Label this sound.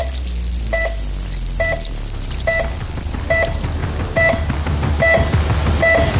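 heart monitor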